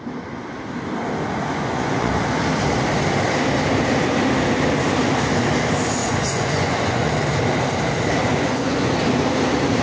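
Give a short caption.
An electric train running past close by.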